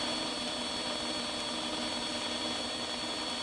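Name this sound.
welding arc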